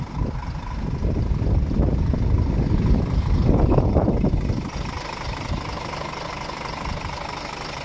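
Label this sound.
truck engine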